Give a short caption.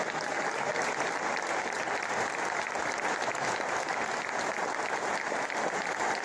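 Large crowd inside a church clapping continuously, dense and unbroken.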